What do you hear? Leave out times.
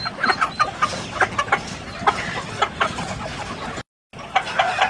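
Hens clucking while pecking rapidly at a handful of fresh azolla held to wire mesh, their beaks making fast clicking taps.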